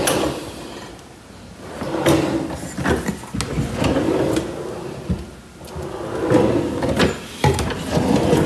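Kitchen drawers being pulled open and pushed shut, sliding on their runners, with several sharp clicks along the way.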